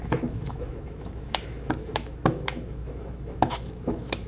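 A plastic Speed Stick deodorant stick rubbed over toilet paper on a tabletop makes a scatter of irregular light clicks and taps.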